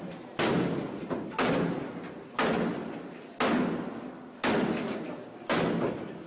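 A door being struck hard about once a second, eight heavy blows in a row, each followed by a fading echo, as police try to force it.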